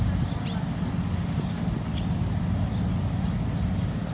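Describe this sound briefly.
Outdoor horse-show arena ambience.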